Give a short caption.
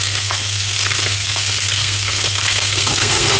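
Sea bass fillets frying in hot oil in a pan: a steady sizzle with fine crackling.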